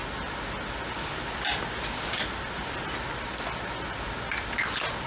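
Several faint, irregular small clicks and lip sounds as a lipstick is applied and the lips are worked together, bunched more closely near the end.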